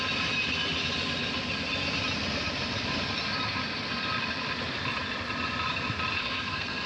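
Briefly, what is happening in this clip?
Davenport diesel-electric shunting locomotive's engine running at idle.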